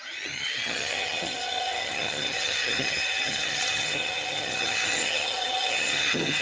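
PrettyCare W400 cordless stick vacuum starting up with a rising whine, then running with a steady whine as it is pushed over a hard floor. Near the end come a few rough rattling bursts as a leaf is drawn into the brush head.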